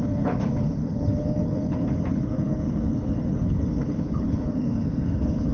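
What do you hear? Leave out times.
Steady low diesel-engine rumble from a JCB 3DX backhoe loader working as it digs soil, with a few faint knocks.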